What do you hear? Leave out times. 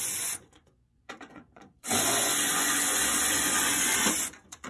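A handheld power tool running in two steady bursts.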